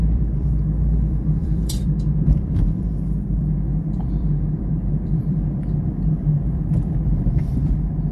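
Steady low rumble of a car's engine and tyres heard from inside the cabin while cruising along a city road, with a few light clicks about one and a half to two and a half seconds in.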